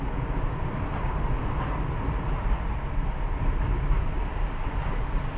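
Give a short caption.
Steady road noise of a car driving along, mostly a low rumble that holds even throughout.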